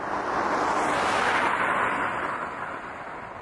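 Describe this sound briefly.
A vehicle passing by.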